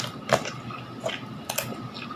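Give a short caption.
Slurping and chewing a mouthful of spicy instant noodles, with scattered short wet clicks and smacks.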